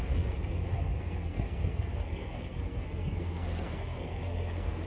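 Fishing boat sitting on the water with its motor running: a steady low rumble under a soft hiss of water and wind.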